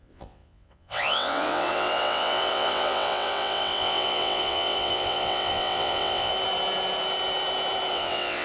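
Handheld electric router with a 1/4-inch round-over bit starting up about a second in with a rising whine, then running steadily as it cuts a light rounded edge on a walnut rail. It is switched off near the end and its pitch falls as it winds down.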